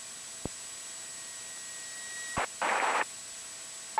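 Low hiss of a cockpit radio line, with a couple of sharp clicks and a short burst of static about two and a half seconds in.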